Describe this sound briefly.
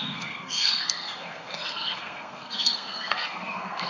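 Small birds chirping and calling again and again in the background.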